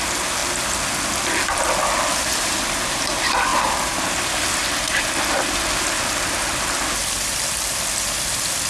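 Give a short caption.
Potato balls deep-frying in hot oil in a small pot.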